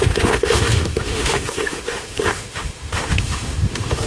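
A hand squishing and kneading wet masala paste in a steel bowl, making many small, quick wet clicks and squelches.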